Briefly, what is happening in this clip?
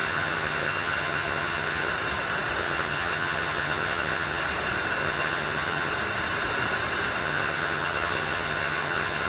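Warehouse roller and belt conveyor line running: a steady mechanical din of turning rollers and drive motors, with several steady high-pitched whines over it.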